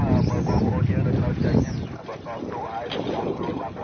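Bystanders' voices talking and calling out, over a low rumble that fades out about halfway through.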